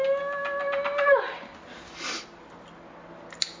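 Baby vocalizing: one long, high, held note that falls in pitch as it ends, after about a second and a half, followed by a soft breathy sound.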